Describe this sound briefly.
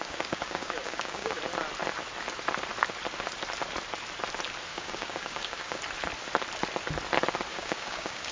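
Steady rain falling.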